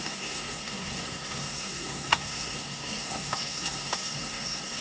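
Steady outdoor forest ambience: a constant high insect drone, with a few short sharp clicks, the loudest about two seconds in.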